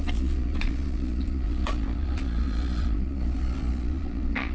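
A few sharp computer mouse clicks over a steady low hum, with a softer knock near the end.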